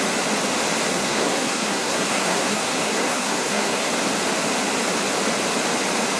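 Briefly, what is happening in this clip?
Inversnaid Falls waterfall: water falling steadily, an even hiss with little deep rumble.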